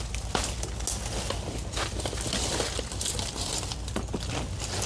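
Footsteps on the forest floor: a few sharp crackling snaps of leaves and twigs, the loudest about half a second, one second and two and a half seconds in.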